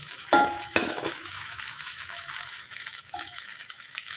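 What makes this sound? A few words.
frying pan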